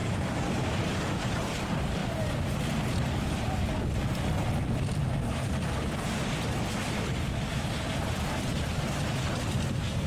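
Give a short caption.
Mine-train roller coaster cars running at speed along the track, a steady loud rumble and rattle.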